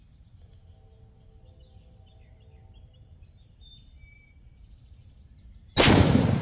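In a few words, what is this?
rifle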